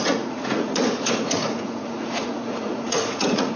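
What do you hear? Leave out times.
Ratchet strap being cranked tight by hand: runs of quick metallic clicks from the ratchet handle in several bursts with short pauses, tensioning the strap across the truck bed.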